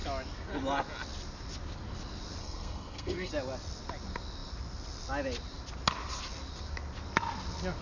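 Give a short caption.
Pickleball rally.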